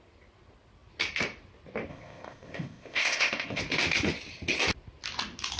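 Plastic candy wrapper crinkling and crackling as a kitten paws and bats the wrapped sweet across a carpet. A run of quick crackles starts about a second in and is densest and loudest a little past the middle.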